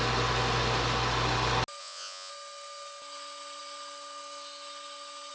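A 12x36 metal lathe running while it turns down a metal shaft. First comes a loud, steady hum with cutting noise. About one and a half seconds in, the sound drops abruptly to a quieter, steady whine of the running lathe.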